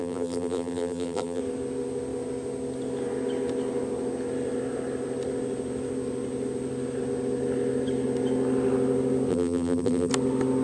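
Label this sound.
motorboat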